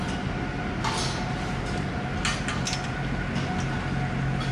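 Steel headlock stanchions clanking a few times as Holstein dairy cows eat at the feed bunk, over a steady mechanical hum.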